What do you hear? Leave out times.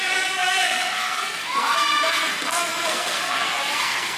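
Spectators at an ice hockey game shouting and calling out to the players, many overlapping raised voices. Scattered sharp knocks and thuds from sticks, puck and boards run under the shouting.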